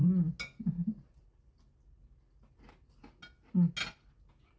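Cutlery clinking against a plate while eating: a few sharp separate clinks, with short murmured vocal sounds in the first second and again about four seconds in.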